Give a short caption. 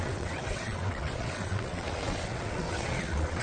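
Double-stack intermodal freight train running past at trackside at about 60 mph: the steady, loud noise of container well cars and their wheels on the rails.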